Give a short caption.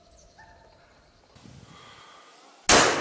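Rifle shots in a driven wild boar hunt.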